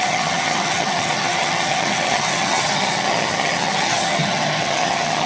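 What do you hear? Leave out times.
Handheld hair dryer running steadily, a rushing blow of air with a steady whine from its motor, blowing on hair.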